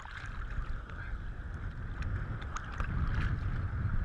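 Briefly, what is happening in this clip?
Seawater sloshing and lapping around a waterproof camera housing at the surface, over a steady low rumble.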